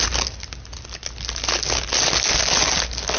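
Plastic packaging crinkling as it is handled, in two spells with a short quiet gap between.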